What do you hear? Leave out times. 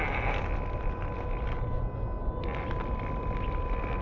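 Electric motor and gearbox of a WPL C44KM RC truck whining as it crawls over gravel, with small ticks of stones under the tyres.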